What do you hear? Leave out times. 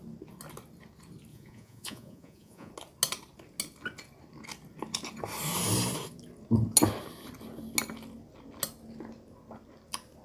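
Close-miked eating: a man chewing grilled eel and rice, with sharp clicks of metal chopsticks against a ceramic rice bowl.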